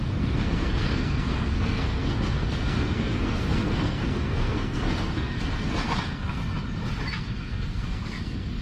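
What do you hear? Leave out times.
A freight train's covered box wagons rolling past close by.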